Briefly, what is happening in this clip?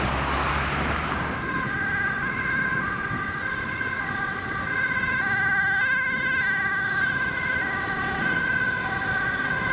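Road traffic noise with a vehicle engine.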